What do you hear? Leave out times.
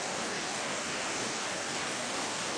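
Steady rush of a shallow stream flowing over rocks, an even hiss of running water with no breaks.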